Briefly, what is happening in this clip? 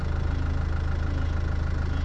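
Car engine idling steadily, a low hum with an even pulse.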